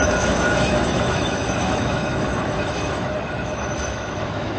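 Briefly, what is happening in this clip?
Blackpool double-deck tram running past on the rails, its wheels giving a steady squealing whine over a low rumble.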